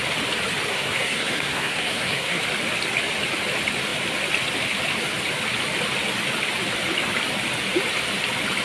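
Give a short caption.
Small rocky stream rushing and splashing over stones in a steady, unbroken flow, with a few faint ticks scattered through it.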